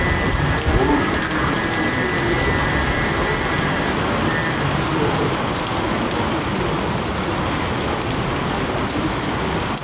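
Heavy rain pouring down, a steady dense hiss of drops striking a wet road and ground.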